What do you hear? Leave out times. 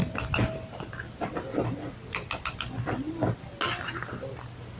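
Scattered light clicks and taps as an opened tin can of wet cat food is handled and emptied, a few of the taps giving a short metallic ring.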